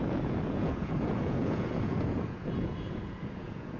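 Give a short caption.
Wind rushing over the microphone of a moving Hero Splendor motorcycle, with engine and road noise beneath; the rush fades steadily as the bike slows.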